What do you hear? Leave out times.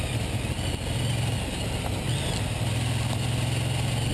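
Ducati GT1000's air-cooled two-valve L-twin engine, heard from on board while riding, pulling and easing off with the throttle.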